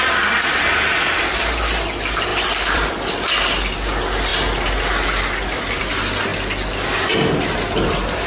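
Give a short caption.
Butchers' knives scraping and slicing as a calf's hide is skinned off the carcass, with many small metallic clicks, two sharp knocks, and water running steadily over the floor.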